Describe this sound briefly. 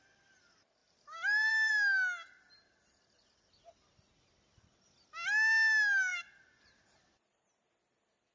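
Peacock (Indian peafowl) calling: a quick run of five short, arched calls.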